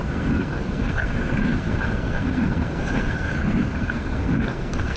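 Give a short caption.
Paddle strokes through open water from a stand-up paddle board: the blade dipping and pulling in an irregular rhythm, water splashing and lapping at the inflatable board, with occasional short clicks and a faint steady high-pitched hum.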